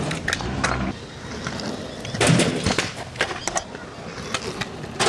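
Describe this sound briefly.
Freestyle scooter wheels rolling and rattling on pavement, broken by sharp knocks and clacks of the deck and wheels hitting.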